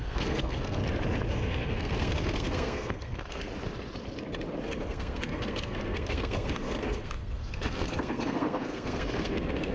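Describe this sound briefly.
Wind buffeting a camera microphone and mountain bike tyres rolling fast over a dirt trail, with the bike rattling. The sound is loud and steady, with a few brief dips.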